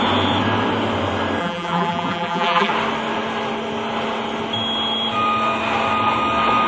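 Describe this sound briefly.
Hot wire foam cutting machine running through a cut.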